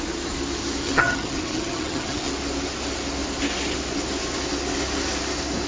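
A steady mechanical hum with a low drone, and a single sharp click about a second in.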